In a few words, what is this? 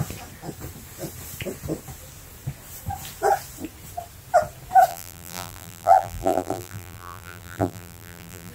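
puppy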